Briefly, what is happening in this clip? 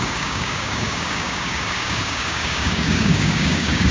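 Steady rain falling on foliage and the ground.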